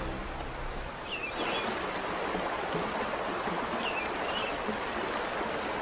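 Steady rush of flowing river water, with short high bird chirps every second or two.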